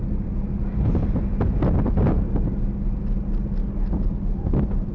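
Strong wind buffeting the camera microphone on the open deck of a ship under way, in gusts over a steady low hum from the vessel.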